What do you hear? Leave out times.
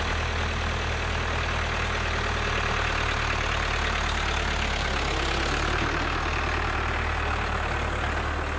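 International Harvester 784 tractor engine running steadily at low speed.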